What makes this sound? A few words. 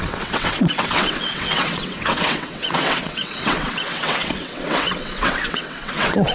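footsteps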